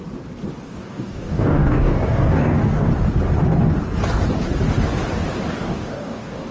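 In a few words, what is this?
thunderstorm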